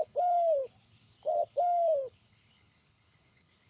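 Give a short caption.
Spotted dove (tekukur) cooing.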